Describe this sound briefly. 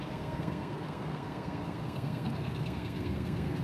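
Steady low rumble and hum of background noise in a large exhibit hall.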